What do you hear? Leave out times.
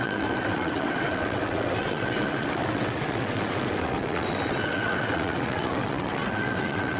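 Small gasoline engines of Tomorrowland Speedway cars running steadily, with people's voices in the background.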